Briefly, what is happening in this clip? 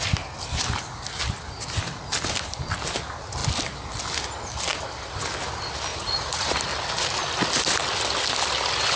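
Footsteps on meadow grass, evenly paced.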